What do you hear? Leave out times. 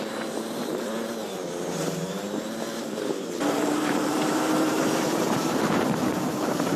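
Engine of a moving road vehicle, heard from on board, with wind and road noise.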